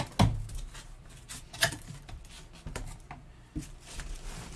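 Plastic-bagged football helmet being pulled out of its cardboard box: crinkling plastic and cardboard rubbing, with a few sharp knocks, the loudest a little under two seconds in.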